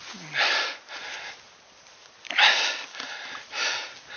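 A hiker breathing heavily close to the microphone while climbing: three loud, noisy breaths a little over a second apart, the first with a short low grunt.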